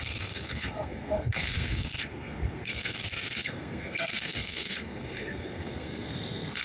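Stick (electrode) welding arc crackling and hissing on a steel pipe joint, struck in about five short bursts of under a second each with brief gaps. Near the end it is held for a longer steady run of nearly two seconds.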